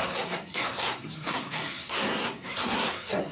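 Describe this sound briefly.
Irregular rough scraping and rubbing strokes against thin sheet metal, from a brush spreading glue over a deep freezer's rusty metal cabinet panel and the thin inner metal liner sheet being flexed and handled.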